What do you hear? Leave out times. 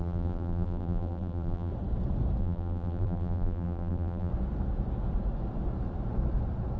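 Steady road and engine noise heard from inside a moving car.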